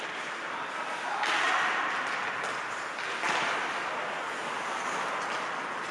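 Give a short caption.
Ice hockey play on a rink: a steady scraping hiss of skates on the ice with sharp clacks of sticks and puck.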